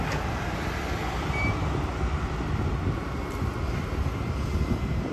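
Heavy truck engine running steadily as a low rumble while the truck's grapple loader works, with wind buffeting the microphone.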